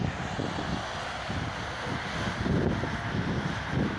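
Road traffic on a highway, a steady low rumble of passing vehicles.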